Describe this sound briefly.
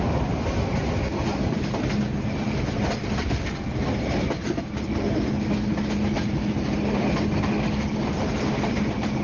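Passenger train climbing a steep grade, heard from an open carriage window: carriage wheels clattering on the rails over a steady drone from the Class M6 diesel locomotive working hard at the head of the train.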